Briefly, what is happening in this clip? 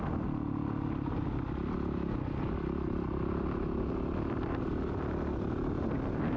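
Dirt bike engine running while being ridden, with wind buffeting the helmet-mounted microphone.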